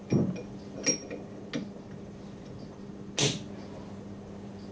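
A few separate sharp metallic clicks and knocks as a steel sample-holder ring is handled and seated onto a grinder-polisher's head, the loudest and sharpest about three seconds in.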